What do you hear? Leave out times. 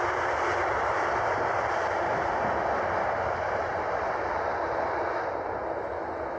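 Jet engines of a Boeing 747-400 airliner on its landing rollout.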